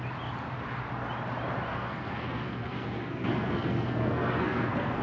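Outdoor background: a steady low engine hum under a rushing noise, with small birds chirping again and again. The hum fades about three and a half seconds in as the rushing gets louder.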